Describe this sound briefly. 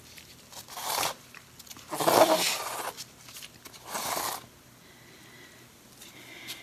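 A small stretched canvas being slid and turned on a cardboard-covered work table: three short scraping sounds.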